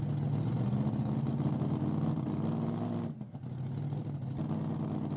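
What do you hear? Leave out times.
Supercharged, alcohol-fuelled big-block V8 of a super modified two-wheel-drive pulling truck, run at full throttle under load while it drags the weight-transfer sled. The engine note rises in pitch, wavers briefly.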